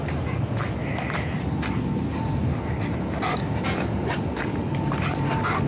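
A dog panting close to the microphone, with footsteps and scattered small clicks on dirt and grass.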